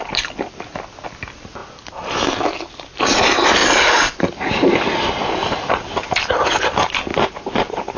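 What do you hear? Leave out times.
Close-up chewing and biting of glazed fried chicken drumsticks, with many short clicks and smacks from the mouth.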